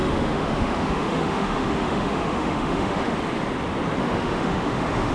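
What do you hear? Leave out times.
Ocean surf breaking and washing up a sandy beach, with wind on the microphone.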